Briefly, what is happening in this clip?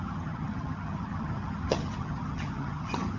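Tennis ball bouncing on a hard court and being struck by a racket during serve practice: a few sharp pops in three groups over a steady low outdoor rumble.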